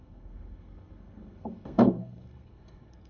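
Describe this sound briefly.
A hammer knocking a wedge down into the eye of an axe head to lock in its ebony handle.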